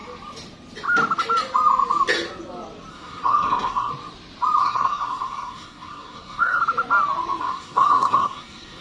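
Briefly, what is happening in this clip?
Zebra dove (perkutut) cooing.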